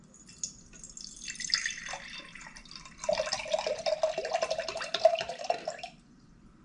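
Coconut water poured from a can into a glass mason jar, splashing as it falls; from the middle of the pour the filling jar gives a ringing note that rises slightly as it fills, and the pour stops about five and a half seconds in.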